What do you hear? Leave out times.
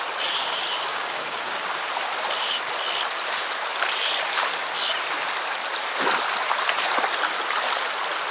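Shallow, fast-flowing rocky river running, a steady rush of water with a few brief sharper splashes.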